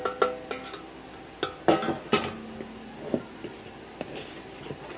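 Stainless steel mixing bowl knocked several times, clanking and ringing, as cocoa powder is tipped out of it. A second set of loud clanks comes about two seconds in, one note ringing on for a moment, followed by a few lighter taps.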